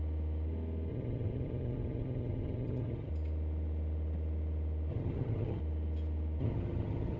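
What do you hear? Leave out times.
Yanmar Vio57 mini excavator's diesel engine running, heard from inside the cab as a steady low hum, its note stepping up and down several times as the hydraulics are worked to lift curb stones. A few light clicks sound over it.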